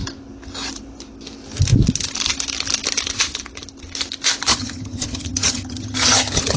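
Foil wrapper of a Panini Chronicles NASCAR trading-card pack being torn open and crinkled by hand, in irregular crackly bursts. A single dull thump comes about one and a half seconds in.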